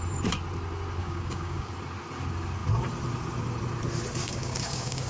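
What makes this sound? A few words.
backhoe loader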